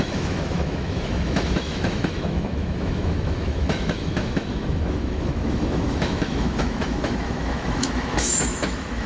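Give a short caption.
Freight train of tank cars passing close by.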